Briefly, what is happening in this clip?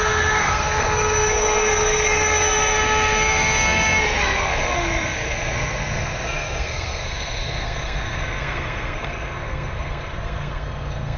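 450-size RC model helicopter with an EC135 scale body, its rotor and motor whining steadily at a constant pitch.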